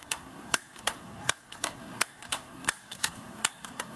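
Crosman 760 Pumpmaster multi-pump air rifle being pumped up, its forearm pump stroked back and forth to build air pressure for the shot. Each stroke gives a sharp clack, about one every three-quarters of a second, with a smaller click between strokes.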